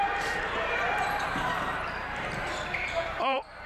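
A basketball being dribbled on a hardwood gym floor during a fast break, over the steady noise of the crowd in the gym.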